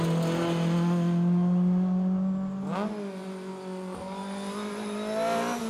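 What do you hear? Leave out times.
Alfa Romeo GTV 2000's twin-cam four-cylinder engine revving hard at racing speed, the pitch climbing and dropping back again and again with gear changes and lifts.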